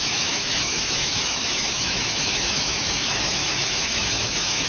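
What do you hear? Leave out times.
Torrential rain mixed with hail pouring down, a steady dense hiss with no let-up.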